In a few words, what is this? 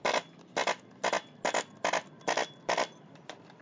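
impact wrench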